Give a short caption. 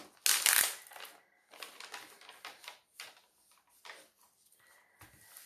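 A diamond-painting canvas and its paper cover sheet rustling as they are lifted, turned over and smoothed flat by hand, with irregular short rubs and soft taps against the table.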